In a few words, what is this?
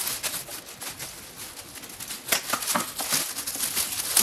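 packaging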